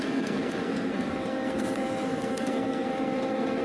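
Steady electrical hum with a few whining tones and a light ticking about four times a second, from a toaster oven running under roughly 800 W of load on a Jackery Explorer 1000 battery power station.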